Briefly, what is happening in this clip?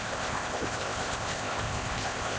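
Water rushing steadily out of a lake's exit pipe, flowing freely after a beaver dam clogging the drain was dug out.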